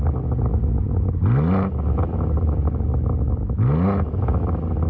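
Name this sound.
car exhaust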